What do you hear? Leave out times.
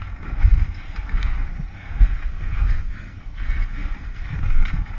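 Downhill mountain bike ridden fast over a rough, dry dirt trail, heard from a helmet camera: constant wind buffeting on the microphone with the tyres and frame rattling over roots and rocks. Sharp knocks stand out a few times.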